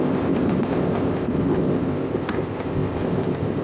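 Steady wind rush on the microphone of an Ozotech Flio+ electric scooter riding at about 55–57 km/h.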